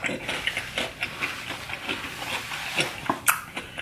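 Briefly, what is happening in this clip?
Close-miked mouth sounds of a person chewing and biting food, with many short clicks and smacks throughout.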